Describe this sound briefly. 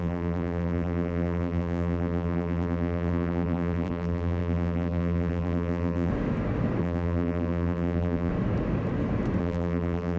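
Steady road and running noise of a car driving, heard from inside the cabin.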